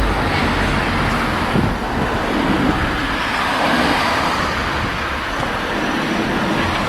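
Street ambience: a steady wash of traffic noise, with low wind rumble on the microphone in the first moments.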